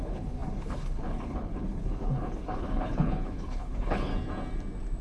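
Rescue boat's engines running steadily as it gets underway: a constant low rumble with a few irregular knocks.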